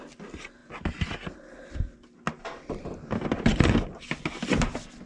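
Irregular knocks, clicks and scraping of gear being handled on a workbench right beside the microphone, with the loudest clatter in the second half.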